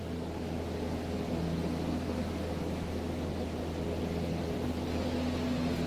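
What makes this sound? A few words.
machine hum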